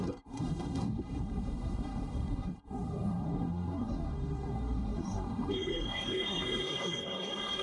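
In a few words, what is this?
vehicle horn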